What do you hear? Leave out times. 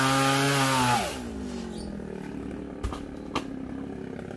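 Two-stroke chainsaw running at high speed while cutting through a coconut palm trunk.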